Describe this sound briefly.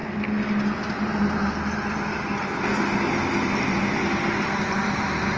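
A vehicle engine running steadily under a dense rushing noise.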